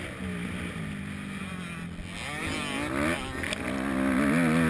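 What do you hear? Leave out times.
250cc motocross bike engine revving up and falling back over and over as the rider accelerates, shifts and rolls off around a dirt track, with a rush of wind over a helmet-mounted camera.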